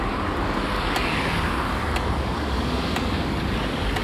Stoppenberg, Essen, Deutschland - essen, am schultenhof, traffic light sound signals
An einer Ampelanlage an einer Kreuzung. Das Klicken der Signalgeber für blinde Menschen und das sonore Brummen einer Vibrationsschaltung bei Grün im allgemeinen Verkehrstreiben.
At a traffic light at a crossing. The click sounds of the audible system for blind people and the sonorous hum of a vibration as th traffic light turns green sounding inside the overall traffic noise.
Projekt - Stadtklang//: Hörorte - topographic field recordings and social ambiences
29 April 2014, 11:30